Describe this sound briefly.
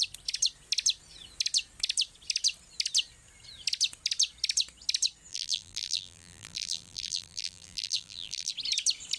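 Bar-winged prinia (ciblek) singing: fast runs of high, rapid chirping notes with brief pauses between runs.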